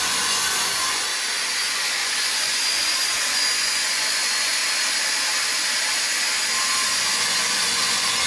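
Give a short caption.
Angle grinder with a cutting disc running and cutting into ceramic wall tile, a steady high whine over a grinding rasp.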